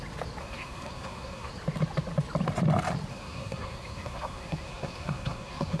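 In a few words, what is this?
quail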